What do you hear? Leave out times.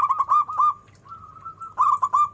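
Zebra dove (perkutut) singing: several phrases of quick, repeated cooing notes with short pauses between them, some phrases much louder than others.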